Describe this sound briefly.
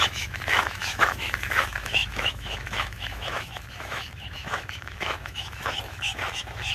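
Two small dogs on leashes, a dog heard among them, over a steady run of footsteps crunching on a dirt road.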